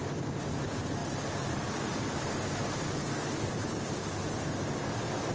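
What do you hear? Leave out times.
A bus driving, its engine humming steadily under a dense rush of wind and road noise on a microphone held out of an open window.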